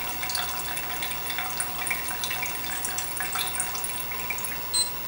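Petrol flowing through a Dellorto carburettor jet and dripping and trickling faintly into a plastic measuring cylinder, as small scattered ticks and splashes. A short high beep near the end.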